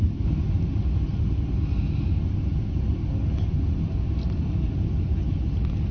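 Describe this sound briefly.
Jet airliner cabin noise during the landing approach: a steady low rumble of engines and airflow, heard from inside the passenger cabin.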